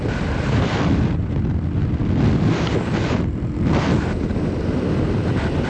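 Wind buffeting the microphone of a quad bike moving at road speed, its hiss rising and falling in gusts over the low rumble of the quad's engine.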